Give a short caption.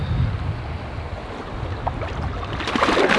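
Stream water running steadily.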